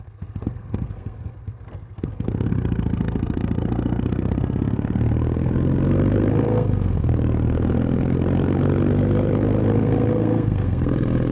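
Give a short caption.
Kawasaki W1 Special's 650 cc air-cooled vertical-twin engine.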